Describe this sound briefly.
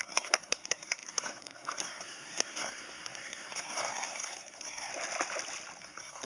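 Fish splashing and thrashing as they are tipped from a net back into lake water, in two bouts of splashing.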